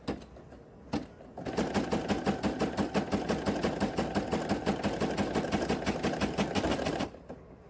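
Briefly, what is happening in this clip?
A few clicks.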